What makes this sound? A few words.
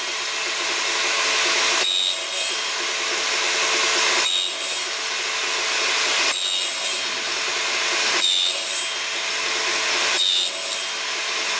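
table saw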